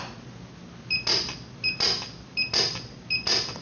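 Lampert PUK U5 micro TIG welder firing four weld pulses about three-quarters of a second apart, each a short high beep followed by a brief burst of arc noise, as it lays overlapping spot welds along an edge.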